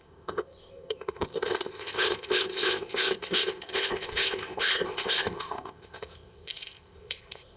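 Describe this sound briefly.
Scraping and rustling of the plastic wheel-arch liner and metal parts as they are handled and refitted.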